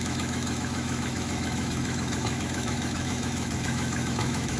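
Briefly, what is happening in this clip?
Panther Ausf A tank's engine idling steadily with a low, even drone.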